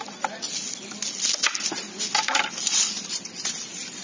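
Scattered knocks and light clinks of cookware and utensils being handled, a few ringing briefly.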